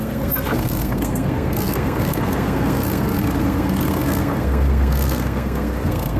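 Boat engine running at low speed, a steady low rumble with a faint hum, swelling for about a second near the middle.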